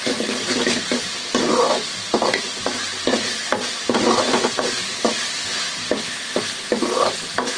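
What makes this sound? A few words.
stirring pan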